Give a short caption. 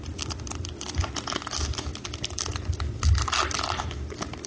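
A trading-card pack wrapper torn open and crinkled by hand, in several short crackly bursts among scattered small clicks and rustles.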